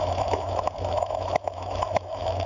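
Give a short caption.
Steady rushing wind and gravel-tyre rumble from a bicycle coasting fast down a dirt road, with a few small jolts from the rough surface.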